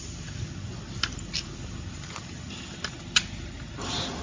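Scattered sharp clicks and light knocks as the electric scooter's plastic body and wheel are handled and turned over, over a low steady rumble.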